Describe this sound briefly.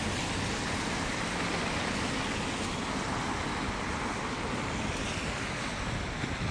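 Steady street traffic noise from cars driving on a snowy, slushy road, with wind on the microphone.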